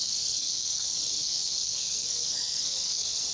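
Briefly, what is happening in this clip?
A dense chorus of cicadas making a steady, unbroken high-pitched hiss, over a faint murmur of crowd chatter.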